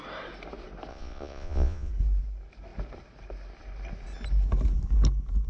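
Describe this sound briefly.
Mountain bike rolling over a rough gravel and stony trail, with wind buffeting the microphone and frequent knocks and rattles from the bike over the bumps.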